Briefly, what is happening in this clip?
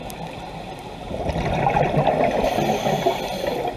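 Scuba diver breathing through a regulator underwater.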